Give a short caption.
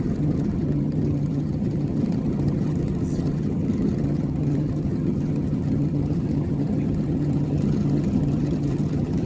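Cabin noise of an Airbus A321-231 on its takeoff roll: its IAE V2500 turbofans at takeoff thrust and the roll down the runway make a loud, steady low rumble.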